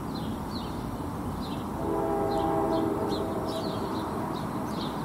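A distant train's multi-chime air horn, a Nathan K5LA, sounds two long blasts: one begins about two seconds in and lasts about two seconds, and a second starts near the end. Birds chirp throughout.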